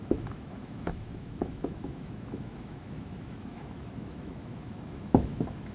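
Marker pen writing on a whiteboard: a few short, faint strokes in the first two seconds, a pause, then sharper strokes near the end.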